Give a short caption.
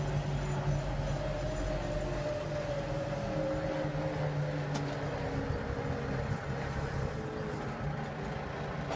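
Başak 2075 DKK tractor's diesel engine running steadily under load, heard from inside the cab, while it pulls a disc harrow.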